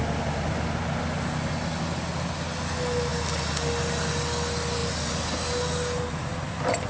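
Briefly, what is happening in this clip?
Komatsu PC200 long-reach excavator's diesel engine running steadily as the arm and bucket dig, with a steady whine over it. A few sharp knocks from the bucket are scattered through.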